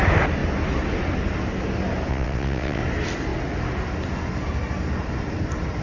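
Steady low outdoor background rumble with no distinct event. A louder noise drops away about half a second in, and there is one faint tick near the middle.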